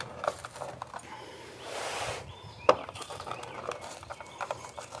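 Pizza wheel cutter rolling through a charred, crisp pizza crust on a wooden board: a crackling crunch about two seconds in, a sharp click a moment later, and small scattered crackles.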